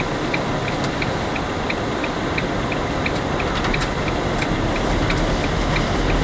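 Car turn-signal indicator ticking at an even pace, about two to three clicks a second, over the low hum of the engine and road heard inside the cabin. A single sharp knock near the end.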